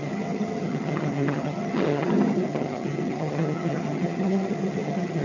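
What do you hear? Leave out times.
Indistinct, muffled talking throughout.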